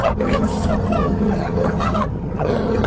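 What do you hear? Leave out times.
Pickup truck driving, heard from the open bed: steady wind and road rumble.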